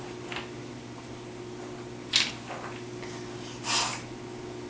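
Steady low room hum with a few small handling sounds from wooden toy blocks on a tile floor: one sharp light knock about two and a half seconds in and a short soft rush of noise near four seconds.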